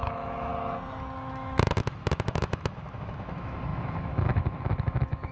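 Fireworks display: low booms of shells bursting, with a rapid run of sharp crackling bangs about one and a half seconds in as the loudest part. A steady pitched tone sounds behind it, first briefly near the start and again from the middle on.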